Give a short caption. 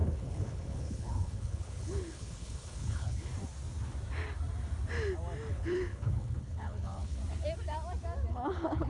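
Roller coaster train running at speed in the dark: a steady rush of wind and the low rumble of the cars on the track, with short bursts of riders' voices breaking through.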